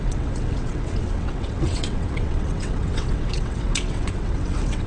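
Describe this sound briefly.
Close-up eating sounds of people chewing and biting duck meat and rice eaten by hand, with many short wet clicks and smacks, over a steady low hum.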